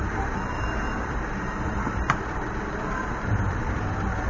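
Steady din of a casino floor full of slot machines, with one sharp click about two seconds in as a VGT Gems and Jewels slot machine is played and its mechanical reels start spinning.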